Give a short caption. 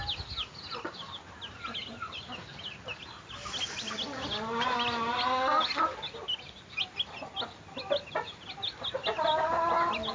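A mother hen clucking to her brood in several runs of low, wavering calls. Her chicks peep steadily and high underneath.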